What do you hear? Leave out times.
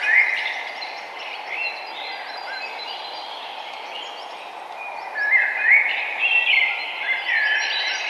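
Songbirds chirping and singing in bursts.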